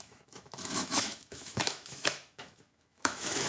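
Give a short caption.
Cardboard shipping box being unpacked: the plastic strapping is cut and pulled off, the box is opened and foam packing is handled. The result is an irregular run of crackling, scraping and clicking handling noises with brief pauses.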